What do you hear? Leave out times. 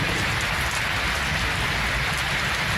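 Steady rain falling, with low rumbles of thunder swelling a few times.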